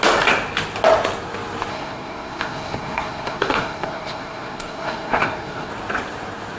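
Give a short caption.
Toy tongs with metal arms clicking and a paperboard box rustling as felt play donuts are packed into it.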